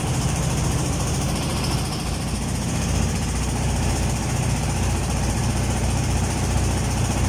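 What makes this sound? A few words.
boat engine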